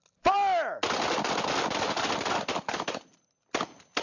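Gunfire: a loud shot about half a second in, then about two seconds of rapid, continuous fire, and a few separate shots near the end.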